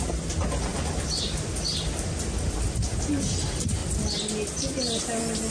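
Small birds chirping again and again in the background, with low cooing like a dove's in the second half. There are two short knocks about three and four seconds in.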